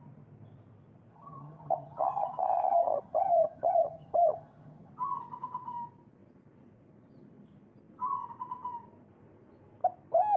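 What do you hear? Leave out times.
Spotted dove (tekukur, a local kuk-3 type) cooing.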